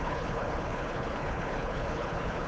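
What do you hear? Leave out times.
BR Class 45 'Peak' diesel locomotive, its Sulzer 12LDA28 engine idling while standing.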